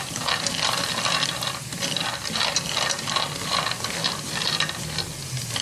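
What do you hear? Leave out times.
Peanuts and minced garlic being stir-fried in a nonstick frying pan, stirred with chopsticks: a dense, continuous clatter of peanuts rattling against the pan.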